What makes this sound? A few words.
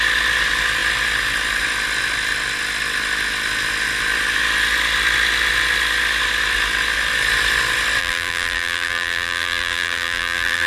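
paramotor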